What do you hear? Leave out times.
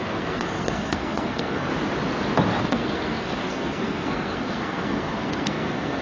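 Steady rushing hiss with scattered small clicks and metal clinks from a tin and a steel mug being handled on a metal camp table.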